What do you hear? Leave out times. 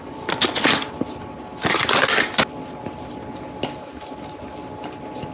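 Dry baking ingredients being tipped and scraped into a glass mixing bowl.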